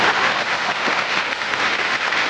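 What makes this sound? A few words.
audience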